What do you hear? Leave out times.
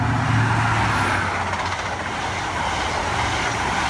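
High Speed Train (InterCity 125) running through the station: Mark 3 coaches' wheels rushing over the rails.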